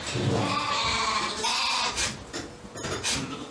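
Shetland sheep bleating: a low call just before half a second in, then louder, higher bleats.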